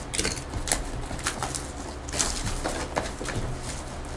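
Clear plastic shrink wrap being torn and crumpled off a sealed trading-card box by hand: irregular crackles and rustles.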